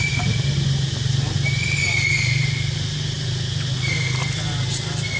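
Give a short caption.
Baby macaque giving four thin, high-pitched squeals over a steady low hum.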